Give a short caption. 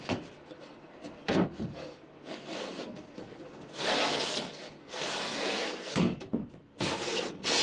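Thin wood-veneer panels being handled and slid into a bathroom cabinet's frame: irregular scraping and rubbing of wood against the frame, with a few sharp knocks.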